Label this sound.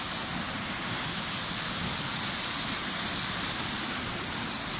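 waterfall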